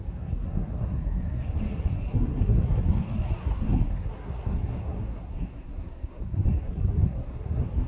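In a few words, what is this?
wind noise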